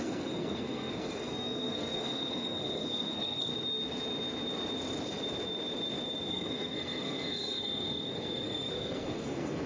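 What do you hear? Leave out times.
Autorack freight cars rolling past with a steady rumble of steel wheels on rail.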